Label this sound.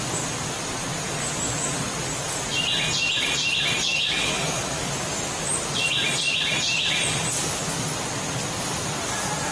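bird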